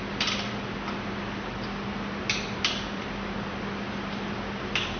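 Allen key clicking against a leg bolt as it is turned into a table's metal frame: four short metallic clicks, two close together in the middle, over a steady low hum.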